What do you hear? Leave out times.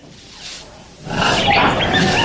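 A run of knocks and thuds.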